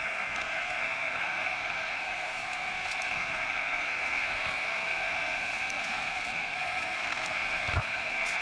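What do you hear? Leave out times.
Steady rolling and rattling noise of a dog-training cart running over a dirt trail behind a husky team.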